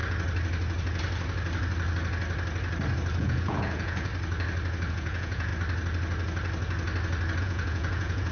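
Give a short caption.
Fendt Farmer 2 tractor engine idling steadily.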